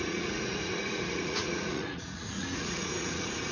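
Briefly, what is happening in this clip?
Teknic ClearPath servo motor spinning a Spinea TS 140E cycloidal-drive rotary table at its top speed.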